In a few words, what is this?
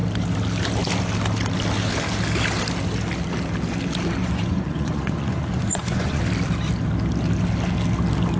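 motorboat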